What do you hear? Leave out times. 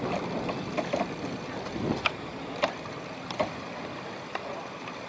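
Water washing along a sailboat's hull with a light wind, steady, with several sharp knocks and clicks from the boat.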